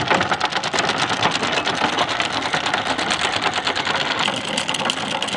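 A fast, steady mechanical clatter of rapid, even ticks that starts suddenly and keeps going.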